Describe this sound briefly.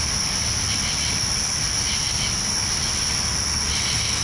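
Crickets chirping steadily in the night, faint, with repeated pulses of chirping over a continuous high trill.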